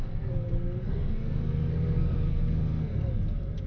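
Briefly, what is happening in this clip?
Wheel loader's diesel engine running steadily under load while plowing snow.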